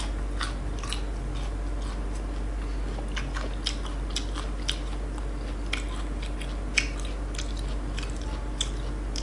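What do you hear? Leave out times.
Biting and chewing crisp unripe green fruit: sharp crunches that come in clusters.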